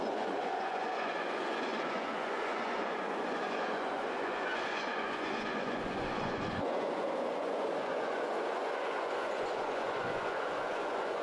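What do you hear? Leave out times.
Long freight train of tank, hopper and silo wagons rolling past close by, steady and loud, with wheels clattering over the rail joints and a faint high wheel squeal at times.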